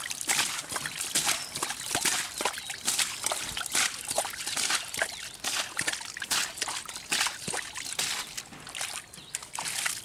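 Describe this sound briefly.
Shallow muddy water splashing and sloshing as it is scooped and thrown with a hand-held steel bowl.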